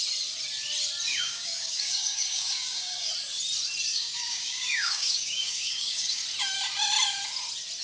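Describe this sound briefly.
Chorus of many caged songbirds singing and twittering at once: a dense, high, continuous chatter. A few louder whistled calls, gliding up and down in pitch, stand out now and then.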